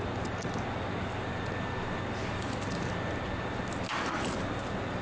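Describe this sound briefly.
Links of a homemade steel tire chain clinking as the chain is worked over a tractor's rear tire.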